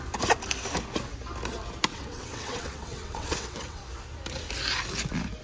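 Shop-floor ambience: a steady low hum under scattered light clicks and taps from cardboard and plastic packaging of boxed beauty products being handled on a shelf.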